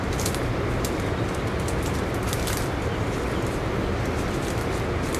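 Footsteps crunching irregularly through dry fallen leaves as a person walks closer, over a steady background noise.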